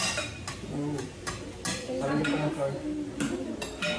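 Spoons and forks clinking and scraping against ceramic plates and a serving bowl during a meal: a string of sharp, irregular clinks, the loudest just after the start.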